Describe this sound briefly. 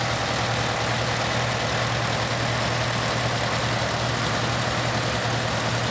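International Harvester tractor engine idling steadily.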